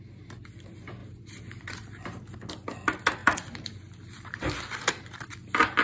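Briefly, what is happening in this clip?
A stack of Pokémon trading cards being handled and slid against each other in the hands.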